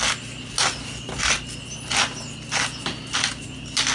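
Wooden pepper mill grinding peppercorns, a short crunchy rasp with each twist, about two twists a second.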